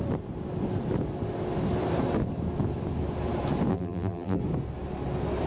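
Wind buffeting the camera microphone: a low, rushing rumble that rises and falls, with several brief clicks.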